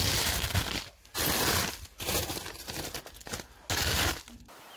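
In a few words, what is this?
ice scraping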